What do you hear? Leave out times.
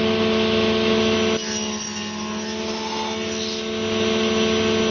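Circular saw of a UKM300 woodworking machine running with a steady whine as a tenon jig carries the wood through the blade.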